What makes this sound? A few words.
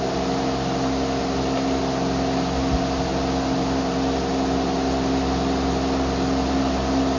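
laptop fan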